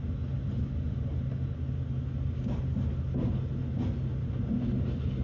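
Passenger train running at speed, heard from inside the carriage: a steady low rumble of wheels on the track, with a few knocks from the wheels over rail joints about halfway through.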